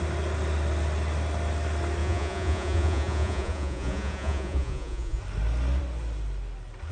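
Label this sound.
bulldozer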